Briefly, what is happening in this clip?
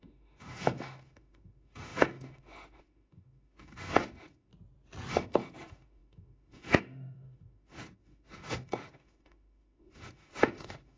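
Knife slicing a banana blossom thinly against a chopping board.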